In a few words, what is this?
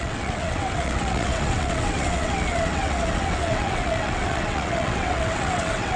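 siren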